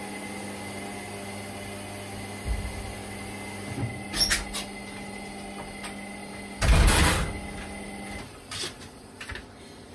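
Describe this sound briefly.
Indesit IWDD7143 washer dryer running a tumble-dry cycle.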